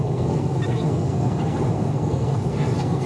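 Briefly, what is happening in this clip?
Steady roar of jet engines and rushing air inside an airliner cabin, heard at a window seat.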